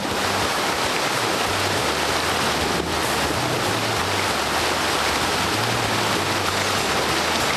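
Mitsubishi Montero Sport SUV fording a rocky river: a steady, loud rush and splash of water churned up around its wheels.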